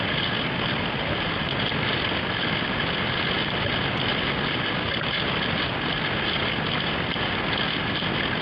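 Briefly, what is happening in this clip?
Water rushing and lapping along a whitewater kayak's hull as it is paddled across choppy open water, with short paddle splashes now and then.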